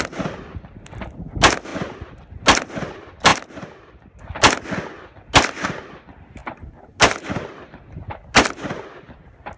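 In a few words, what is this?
rifle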